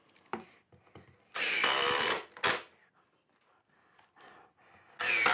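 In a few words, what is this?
impact driver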